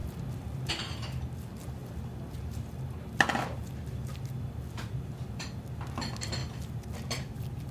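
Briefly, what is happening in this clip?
Utensils and dishes clinking and knocking now and then.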